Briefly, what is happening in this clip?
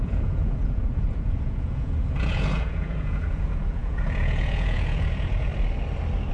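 Car driving in traffic, heard from inside the cabin: a steady low engine and road rumble.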